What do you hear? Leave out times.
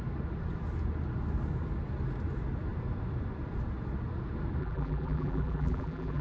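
Steady road and engine noise inside a moving car's cabin at highway speed: a continuous low rumble of tyres and engine with little change.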